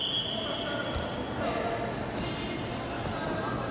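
The bout's start signal, a steady high whistle-like tone, trails off in the first second or so. It leaves the noise of a sports hall with indistinct voices and one low thump about a second in.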